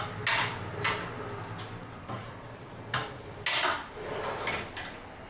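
Metal kitchen tongs clicking and scraping against a metal oven baking tray as roasted onion halves are turned over: a string of sharp clacks, the loudest about three and a half seconds in.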